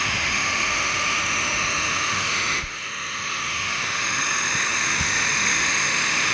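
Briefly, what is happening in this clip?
Dual-action orbital polisher running on car paint with a steady whine.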